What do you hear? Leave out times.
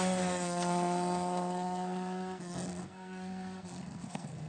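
Rally car engine held at high revs as the car drives past on a gravel stage.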